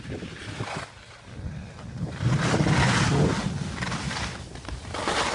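Wind buffeting the microphone during a downhill ski run, with the hiss of skis sliding on snow, getting louder about two and a half seconds in.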